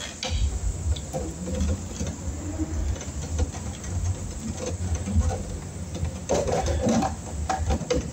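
Mostly near silence, with faint clicks and light rustling of electrical wires being folded and handled in a breaker panel. The clicks are scattered at first and come more thickly near the end.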